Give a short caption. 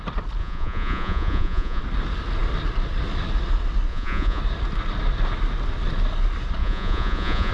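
Wind buffeting the microphone in a steady low rumble, over water rushing and splashing past the nose of a windsurf board under sail.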